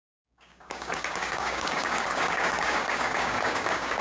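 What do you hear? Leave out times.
Applause from the hall and the people on stage, many hands clapping together.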